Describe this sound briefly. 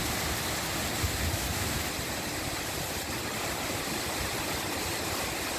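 Waterfall at close range: a loud, steady rush of falling water that holds without a break.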